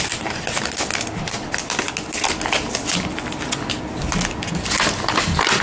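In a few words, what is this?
packaging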